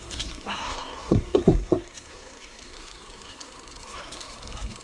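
Bicycle rolling over paving slabs: a quick cluster of four sharp knocks and rattles about one and a half seconds in, then a steady low rolling noise.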